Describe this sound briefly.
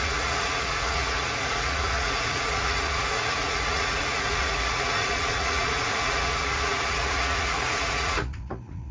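A new electric linear actuator for a bed lift extending under load.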